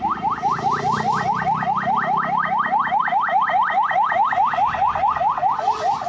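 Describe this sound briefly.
Ambulance siren giving a few short rising whoops.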